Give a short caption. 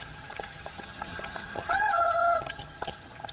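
Footsteps of people walking on a pavement, heard as a string of light irregular clicks.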